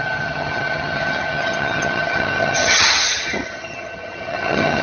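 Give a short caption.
Freight train of covered hopper wagons rolling past, wheels clicking over rail joints in a steady rhythm, with a steady high ringing tone from the wheels on the rails.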